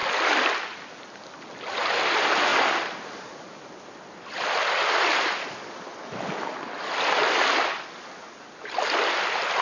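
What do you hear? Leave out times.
Ocean surf washing in and drawing back.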